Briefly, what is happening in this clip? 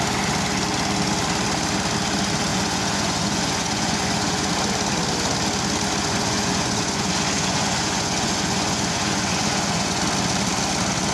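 Engine of a forage chopper for dragon fruit stems running steadily at a constant speed.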